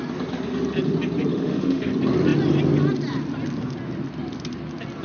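A passing road vehicle's low rumble that swells to its loudest midway and then fades, under faint background voices.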